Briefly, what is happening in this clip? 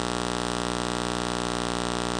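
Steady electrical mains hum, a buzz with many overtones, unchanging throughout.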